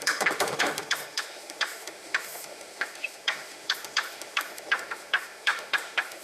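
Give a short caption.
Chalk writing on a blackboard.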